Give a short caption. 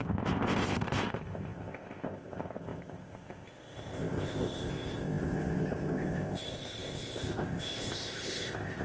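Road traffic heard from a moving vehicle.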